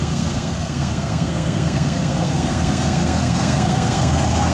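A steady low engine hum, growing slowly louder.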